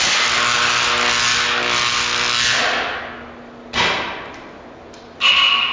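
High-voltage arc buzzing loudly with a steady electrical hum, cutting off about three seconds in. Then two short sharp snaps about a second and a half apart, the second louder and ringing briefly.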